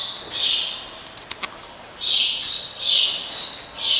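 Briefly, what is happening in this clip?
A bird calling: short, high chirps in groups of two to four, each chirp stepping down in pitch.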